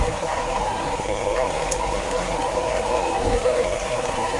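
Steady background hum made of several held tones, with a few faint clicks of computer keyboard typing about one and a half to two and a half seconds in.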